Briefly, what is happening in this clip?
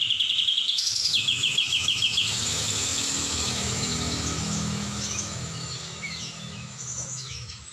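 Caged kapas tembak songbird singing in bursts of varied chirps and short whistled phrases.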